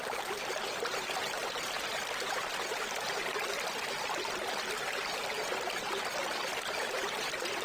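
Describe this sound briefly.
Steady flowing-water sound like a running stream, even and unbroken, serving as the masking bed of a subliminal audio track.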